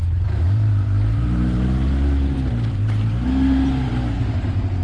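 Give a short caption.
ATV engine running at low speed over rough trail.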